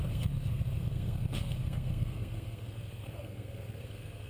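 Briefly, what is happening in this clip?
Honda Gold Wing motorcycle engine idling steadily.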